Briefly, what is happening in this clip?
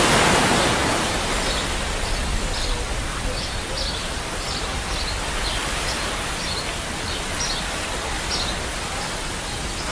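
Shallow seawater sloshing and lapping as a gloved hand works in it.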